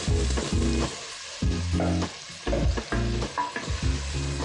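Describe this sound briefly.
Tomato masala sizzling and frying in a metal pot, with a wooden spatula scraping and knocking against the pot as potato slices are stirred in. The sizzle is a steady hiss, broken by frequent short knocks.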